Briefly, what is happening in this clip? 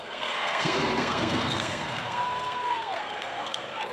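Live gym sound of a high school basketball game: many crowd voices calling and shouting, ringing in a large hall, with the ball bouncing on the hardwood floor and scattered sharp knocks.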